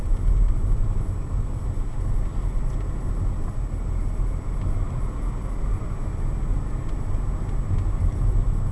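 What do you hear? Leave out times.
Steady low rumble of a car's engine and tyres on the road, heard from inside the cabin.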